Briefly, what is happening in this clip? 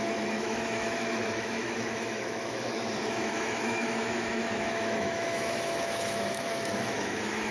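Shark upright vacuum cleaner running steadily on carpet, its motor giving a constant whine. A few sharp clicks and crackles come through as it picks up loose granules from the carpet.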